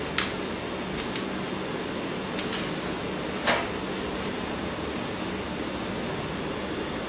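Steady room noise, a low hum under an even hiss, broken by a few light clicks or taps, the sharpest just under half a second in and about three and a half seconds in.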